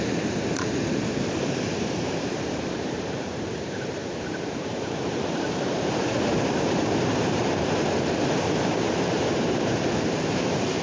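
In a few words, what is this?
ocean waves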